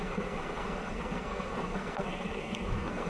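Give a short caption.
Steady rushing of a small trickle of water spilling into a pond.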